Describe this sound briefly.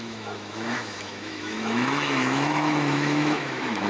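Volkswagen Fun Cup race car's engine revving hard through a cone slalom, held at high revs in three long loud stretches with the revs dipping and rising again between them as the driver lifts and blips the throttle, with tyre squeal.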